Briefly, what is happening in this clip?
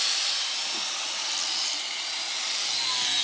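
Angle grinder cutting into a minivan's sheet-metal floor to lengthen a seat-mounting hole: a loud, steady grinding with a high whine, throwing sparks.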